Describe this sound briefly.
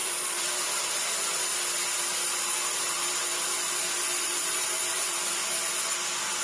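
Bandsaw mill sawing a hard teak beam on its log carriage: a loud, steady machine noise of the running band blade and carriage, with little change throughout.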